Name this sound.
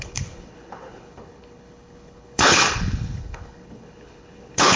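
pin nailer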